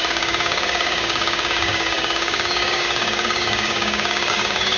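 Electric hand mixer running at a steady speed, its metal beaters whipping chilled cream and condensed milk in a glass bowl, with a steady motor whine.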